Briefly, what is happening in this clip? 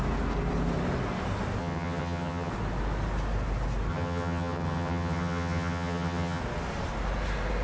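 Steady outdoor road traffic noise with a heavy low rumble.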